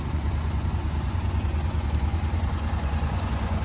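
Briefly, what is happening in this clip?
Honda NC750X's liquid-cooled 745cc parallel-twin engine idling steadily.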